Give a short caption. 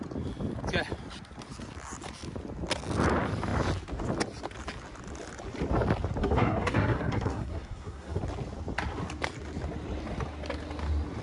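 Inline skate wheels rolling and scraping over concrete ramps and ledges, with scattered sharp clacks of grinds and landings. Wind buffets the microphone throughout.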